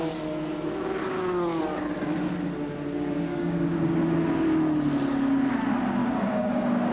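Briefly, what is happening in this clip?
Racing car engines running hard as the cars pass one after another, each pass a high engine note sliding down in pitch, with level stretches and rising revs between.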